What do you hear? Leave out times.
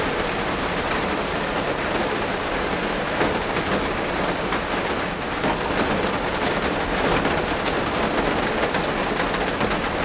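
Steady rain falling on a greenhouse's plastic roof and walls, an even continuous hiss with faint scattered drop ticks.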